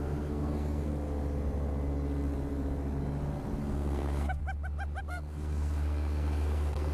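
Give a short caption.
A paramotor's small two-stroke Vittorazi Atom engine running steadily at flying power.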